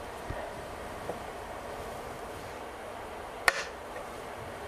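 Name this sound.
pliers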